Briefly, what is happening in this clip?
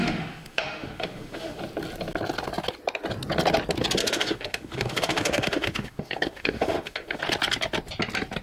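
Hand socket ratchet clicking as the bolts on a hydraulic tank lid are run down and snugged, with light metal clinks from the bolts and tools being handled.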